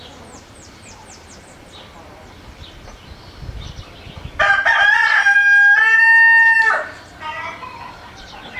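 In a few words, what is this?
rooster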